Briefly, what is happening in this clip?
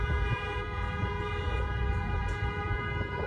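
Many car horns honking steadily together from a slow procession of cars and trucks, over engine and traffic rumble.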